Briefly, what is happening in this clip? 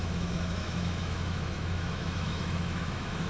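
Heavy diesel road-paving machinery running steadily with a deep engine hum.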